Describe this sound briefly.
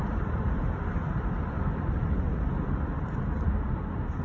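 Steady road noise of a car driving at speed: tyre and engine hum, heaviest in the low end, at an even level.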